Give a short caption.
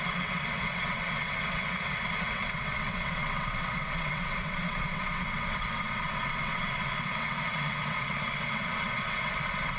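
Harley-Davidson Heritage Softail's V-twin engine running steadily at a cruise, mixed with constant wind and road noise from the moving motorcycle.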